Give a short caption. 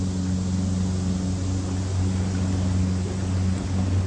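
Mercury outboard jet motor running steadily under way, with water rushing past the hull.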